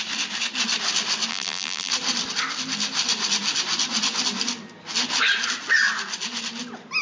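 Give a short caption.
Hungry puppies yelping and yipping over food.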